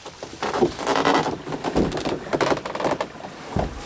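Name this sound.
stream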